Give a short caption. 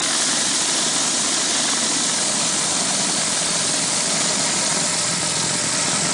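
Pressure washer running steadily while the 14-inch B.E. Whirlaway surface cleaner blasts water onto the concrete, a loud, even hiss of spray over the drone of the pump's engine.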